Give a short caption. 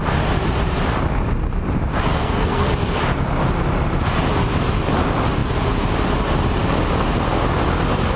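Wind rushing over a helmet-mounted camera microphone on a moving motorcycle, with the Husqvarna's engine running underneath; a faint engine tone rises and falls a little as the ride goes on.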